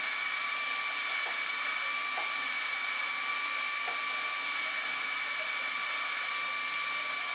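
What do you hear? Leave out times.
Small metal lathe running steadily with a high-pitched motor whine.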